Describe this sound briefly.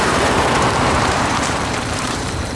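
Car engine running low and steady as a taxi drives up a quiet street.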